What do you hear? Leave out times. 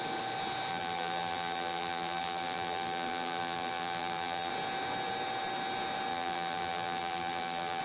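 Steady electrical hum with several fixed, unchanging tones, one low and some high and whining.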